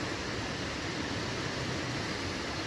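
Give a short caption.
Steady rushing of wind and rain over the phone's microphone, with a fluttering low rumble from the gusts.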